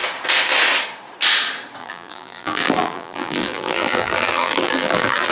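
Cardboard box inserts scraping and rustling as parts are unpacked by hand. A couple of short scrapes come first, then from about halfway through a busy stretch of small clicks and light clattering of handled parts.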